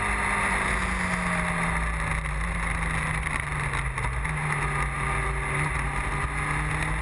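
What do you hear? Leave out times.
Onboard motorcycle engine running at cruising speed under heavy wind noise.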